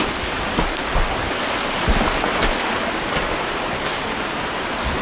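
Steady rush of running creek water, with scattered sharp knocks and brushing from scrambling down a bank through scrub.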